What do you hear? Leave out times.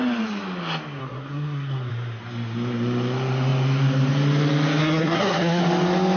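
A racing Peugeot hatchback's engine revs hard and drops back again and again as the car brakes and accelerates through tight cone chicanes. There are short, sharp blips of the throttle between the runs of acceleration.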